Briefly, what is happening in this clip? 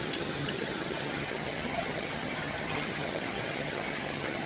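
Steady rushing background noise.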